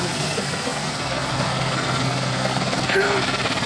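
Royal Navy Merlin HM1 helicopter's three turbine engines and rotor in a hover: a loud, steady wash of noise with a low hum underneath.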